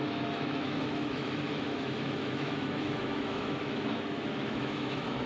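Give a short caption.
Log loader's engine and hydraulics running steadily while its grapple boom swings, a constant loud machine noise with a hum that shifts slightly in pitch as the load changes.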